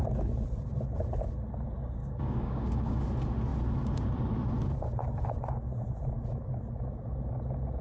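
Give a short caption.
Steady low rumble of a running motor vehicle.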